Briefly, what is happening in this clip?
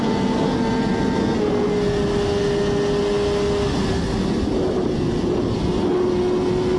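BMW S1000RR's inline-four engine at high revs, heard from the rider's seat. It runs steady.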